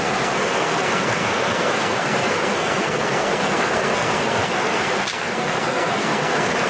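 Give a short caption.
Steady rush of a rocky stream flowing fast over stones, with a few faint ticks now and then.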